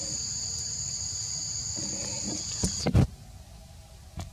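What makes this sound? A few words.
insect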